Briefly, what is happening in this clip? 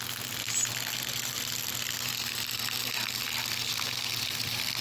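A thin jet of fountain water falling and splashing steadily onto stones at the lagoon's edge, an even hiss of falling water over a low steady hum.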